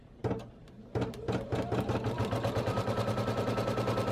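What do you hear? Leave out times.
Brother PE800 embroidery machine sewing a placement stitch: a few clicks.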